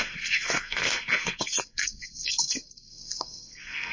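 Tarot deck being shuffled and handled: a quick, irregular run of sharp card clicks and slaps for the first three seconds or so, then a single click after a short pause.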